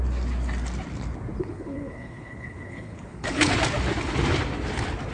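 Doves cooing in low, soft notes. A little past halfway, a loud rushing noise suddenly comes in and stays.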